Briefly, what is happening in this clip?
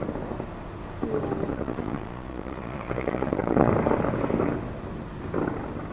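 Fireworks display going off.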